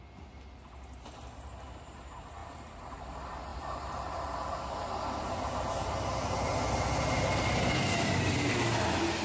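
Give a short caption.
Diesel-hauled engineers' train of yellow ballast wagons passing at speed.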